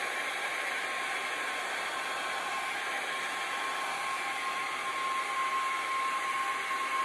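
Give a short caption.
Handheld heat gun blowing steadily over wet epoxy resin, used to spread the white resin into lacy wave cells.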